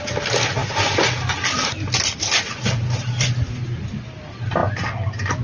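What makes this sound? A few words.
dry leaves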